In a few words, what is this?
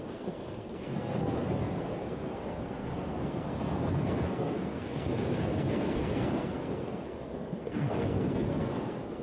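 ocean waves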